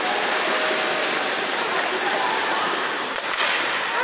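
Ice hockey play sound: skates scraping on the ice with sticks and puck clacking, and two sharp cracks close together about three and a half seconds in. Voices are heard faintly under it.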